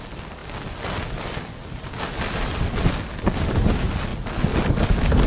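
Strong gusting wind buffeting the walls of a small fabric ice-fishing tent, with rain and wet snow pelting the fabric; the gusts grow louder toward the end.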